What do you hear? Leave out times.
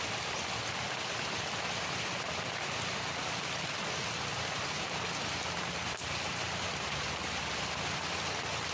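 Steady rain falling, an even hiss with a few faint scattered drop ticks.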